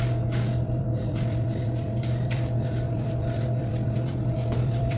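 Steady low room hum, with soft, irregular scuffing and swishing of a person moving on a gym floor during exercise.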